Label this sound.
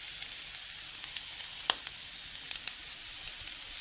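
frying pan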